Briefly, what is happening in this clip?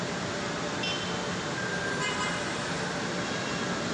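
Steady noise of heavy road traffic on a busy multi-lane avenue.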